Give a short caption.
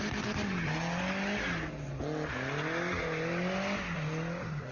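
Chevette with a Volkswagen AP 1.8 engine doing burnouts and donuts.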